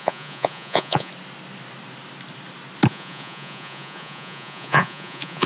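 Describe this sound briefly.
Computer mouse clicks: about a dozen short, sharp clicks at uneven intervals, a few louder than the rest, over faint steady hiss.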